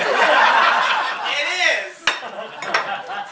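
A person's mouth-made imitation of Pop Rocks crackling and popping, voiced into a microphone, mixed with audience laughter. A sharp click comes about two seconds in.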